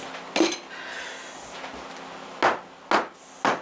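Wooden soap loaf mould filled with fresh soap batter, rapped against a tabletop about five times in sharp knocks: two near the start, then three about half a second apart in the second half. The tapping settles the batter in the mould.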